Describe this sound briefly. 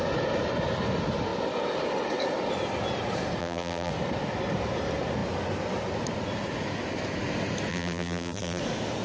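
A CSX freight train rolling along the line out of sight, a steady rumble and rail clatter that slowly fades.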